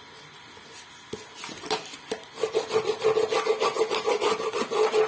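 Thumb and fingers rubbing a masking-tape pattern shell flat onto a sheet of paper: quick scuffing strokes that start about a second in and grow louder, with one sharp tap about one and a half seconds in.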